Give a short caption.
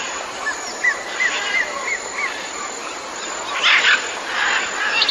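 Mixed wild birdsong: assorted chirps, short whistled glides and a quick trill over a faint steady hiss.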